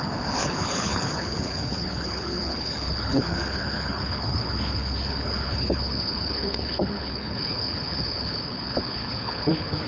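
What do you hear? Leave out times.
Crickets chirping in one steady high trill, with a handful of short, faint clicks and knocks scattered through.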